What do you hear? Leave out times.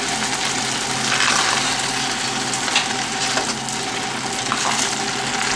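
Shredded chicken and tomato-chipotle sauce sizzling in a glazed clay cazuela on a gas burner while a wooden spoon stirs it, with scattered sharp knocks of the spoon against the clay pot over a steady low hum.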